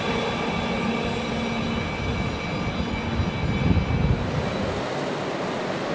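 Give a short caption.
Container wagons of a long freight train rolling past on the rails: a steady rumble with repeated low thuds and a set of steady whining tones from the wheels.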